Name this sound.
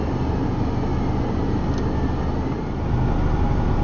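car engine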